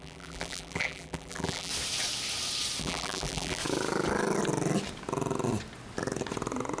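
American Eskimo puppy growling in play as it tugs and shakes a rope toy, the growl loudest about four to five seconds in, with rustling and a few knocks from the struggle.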